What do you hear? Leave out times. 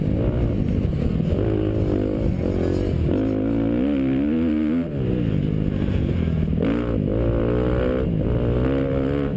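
KTM SX-F four-stroke single-cylinder motocross engine at race pace, its pitch rising and falling again and again as the rider works the throttle and shifts through the gears, with scattered knocks from the bike over the ruts.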